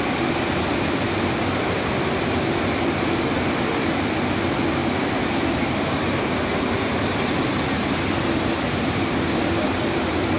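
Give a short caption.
Wood-fired cyclone furnace boiler running: a loud, steady rushing noise of the fire and its forced air draft, even throughout with no breaks.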